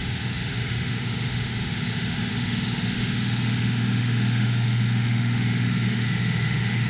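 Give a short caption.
Tractor diesel engines running steadily as a grain cart's unloading auger feeds corn into a Loftness grain bagger, a deep even hum under a steady rushing noise.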